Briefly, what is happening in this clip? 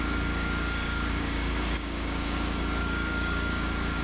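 Wood-Mizer LT15 portable band sawmill running steadily as its band blade cuts lengthwise through a pine cant. The engine note shifts a few times.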